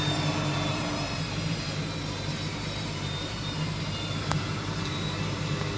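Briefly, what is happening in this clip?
Hoover front-loading washing machine spinning an unbalanced load on its 700 rpm intermediate spin. Over a steady low hum.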